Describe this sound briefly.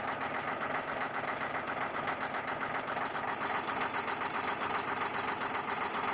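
Detroit Diesel Series 60 inline-six in a semi truck idling steadily just after a cold start, a fast, even diesel pulse from the exhaust stack.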